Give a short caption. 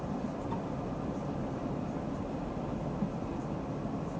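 Steady road and engine noise of a car driving at low speed, heard from inside the cabin.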